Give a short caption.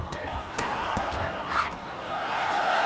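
Badminton rally in an indoor arena.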